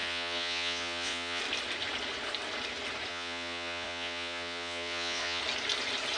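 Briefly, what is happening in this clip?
Cabbage manchurian balls deep-frying in hot oil in a kadhai: a steady bubbling sizzle with fine crackles throughout.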